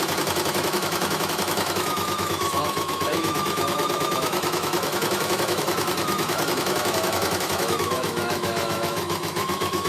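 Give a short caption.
CNY E900 computerised embroidery machine stitching a design on a test run.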